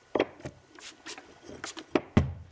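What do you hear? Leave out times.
Several sharp clicks and knocks of tool handling.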